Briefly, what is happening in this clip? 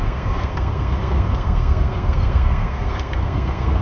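Steady low rumble with a light hiss: outdoor background noise with no distinct events.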